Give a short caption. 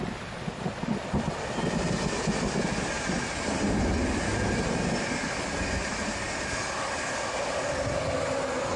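Thunder rumbling with heavy rain.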